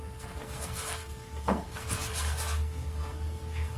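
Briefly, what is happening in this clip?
Painting tools knocking as they are handled at the easel: three knocks.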